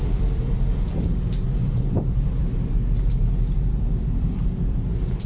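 Steady low rumble of a large container ship under way at sea, the running ship and the ocean heard from the open main deck, with a few faint scattered ticks over it.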